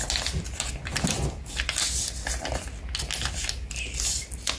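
Sheet of origami paper being folded and creased by hand against a wooden tabletop: soft rustling and crinkling with scattered short sharp ticks as fingers press the folds flat.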